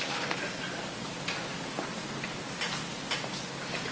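Room tone with a steady low hum, a brief rustle at the start, and scattered faint clicks at irregular intervals.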